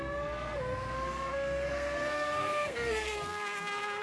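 Racing superbike engine at high revs under full throttle. Its high-pitched note climbs steadily and drops sharply twice as it shifts up a gear, about a second in and again near three seconds, then holds steady.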